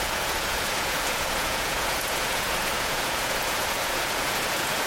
while windows are open, Maribor, Slovenia - sunday rain, may, night
11 May 2014